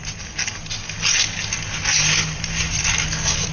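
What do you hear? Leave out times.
Kittens' paws scratching and scrabbling on the cardboard floor and sides of a box, an irregular run of light scratches and taps as they crawl over one another.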